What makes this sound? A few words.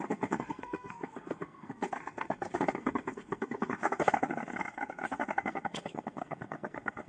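skateboard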